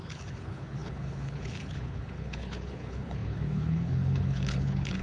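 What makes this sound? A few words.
cat eating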